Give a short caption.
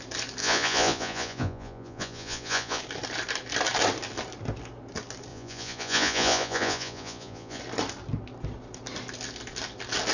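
Plastic wrappers of trading card packs crinkling and tearing as they are opened by hand, in irregular bursts of rustling, with the cards handled between them.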